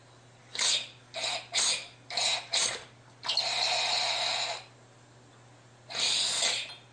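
A John Deere hydraulic cylinder's rod being shoved in and out by hand to drive the gland back, giving a string of short rasping strokes, one lasting over a second near the middle, over a steady low hum.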